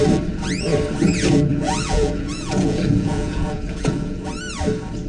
...a floating wharf from which a ferry service previously operated...